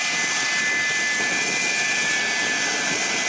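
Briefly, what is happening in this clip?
McDonnell Douglas MD-83 jet taxiing, its two tail-mounted Pratt & Whitney JT8D turbofans at low taxi power.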